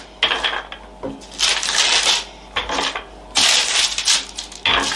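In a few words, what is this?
rolling pin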